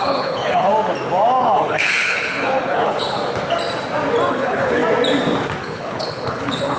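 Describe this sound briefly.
Echoing gym hubbub of many voices: players and spectators talking in a large hall, with a basketball bouncing on the hardwood floor.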